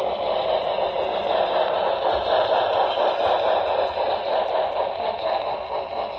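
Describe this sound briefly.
HO scale model train rolling along the track, heard from a camera riding on the train.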